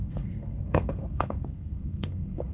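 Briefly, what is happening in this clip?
Handling clicks and knocks as a soldering iron's power plug and cord are handled and the plug is pushed into a wall socket.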